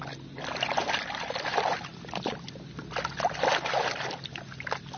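Water splashing and trickling in a basin as a plastic toy truck is swished and rinsed by hand, with irregular splashes and drips.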